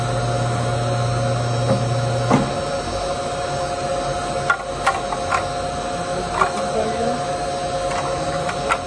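Zumex commercial orange juicer: a steady low hum cuts off with a click about two and a half seconds in, followed by several sharp plastic clicks and knocks as its clear plastic parts are pulled out and lifted off.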